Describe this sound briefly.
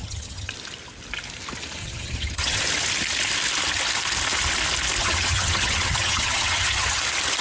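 Spring water pouring from a stone spout and splashing, with berries being rinsed in a wicker basket under the stream.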